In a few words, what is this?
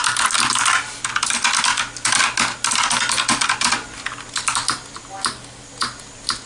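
mechanical keyboard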